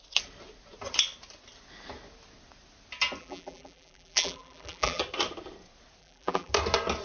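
Handling noises of a road bicycle wheel being worked on a workbench during tubeless rim taping: a series of separate knocks and light metallic clinks, busiest near the end as the wheel is lifted.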